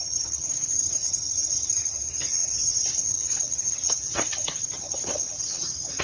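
A steady, high-pitched drone of forest insects such as crickets, running on without a break. A few faint rustles and knocks come in the second half.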